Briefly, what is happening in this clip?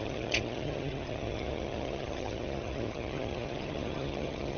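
Sea water washing and lapping against the jetty's rocks, with wind rumbling on the microphone.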